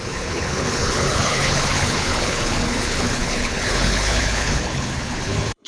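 Steady motor vehicle noise: an engine running close by, with a low rumble under a wide hiss of road noise. It cuts off suddenly near the end.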